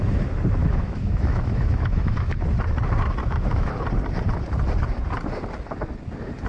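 Wind buffeting the camera microphone while a mountain bike descends a loose dirt trail at speed, with tyre noise and frequent clicks and knocks from stones and the bike rattling over the rough ground. The rumble eases a little about five seconds in.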